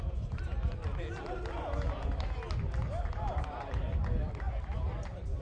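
Football players' voices shouting and calling across an open pitch, unclear and overlapping, over a steady low rumble, with a few light knocks scattered through.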